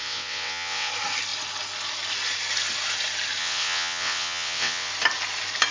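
Raw chicken mince sizzling in hot oil in a non-stick wok as it is stirred with a silicone spatula, a steady frying hiss with a few short clicks near the end.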